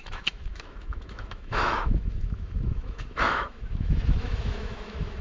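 Two short, hard exhalations of breath about a second and a half apart, over rustling, small clicks and low rumble from the microphone being handled.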